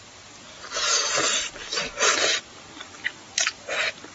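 A person biting and chewing crunchy food close to the microphone: two crunching bursts about one and two seconds in, then a few short chewing clicks.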